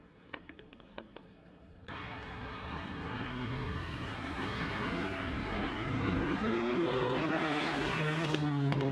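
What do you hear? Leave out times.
Mini Cooper S F56's turbocharged four-cylinder through a decat Fi straight-pipe exhaust, accelerating with its pitch rising several times.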